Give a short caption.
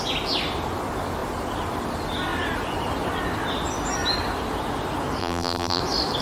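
Outdoor ambience with birds calling in short repeated series over a steady hiss.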